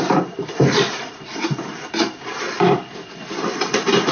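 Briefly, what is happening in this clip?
Handling noise from a canvas sneaker and its cardboard shoebox: a run of rustles and light knocks.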